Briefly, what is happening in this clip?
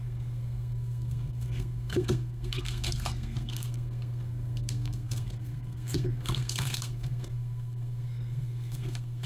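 Foil trading-card packs crinkling as they are picked up, marked with a marker and set back down. The rustles come in short scattered bursts over a steady low hum.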